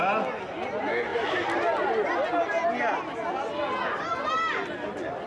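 Many voices, children's among them, chattering and overlapping at once, with a high rising squeal about four and a half seconds in.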